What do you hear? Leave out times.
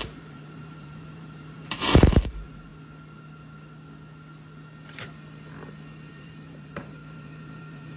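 Miller-Matic MIG welder laying short tack welds on the frame steel.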